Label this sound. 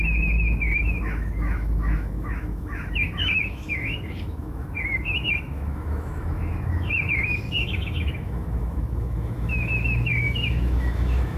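bird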